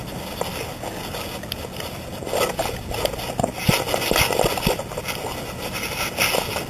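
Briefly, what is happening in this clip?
Rustling and knocking from a GoPro strapped to a dog's back as the dog moves: fur brushing the camera housing, with a run of sharp clicks and knocks.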